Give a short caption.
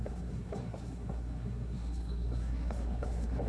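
Dry-erase marker writing on a whiteboard: a run of short taps and strokes from the tip, with a couple of brief squeaks, over a steady low room hum.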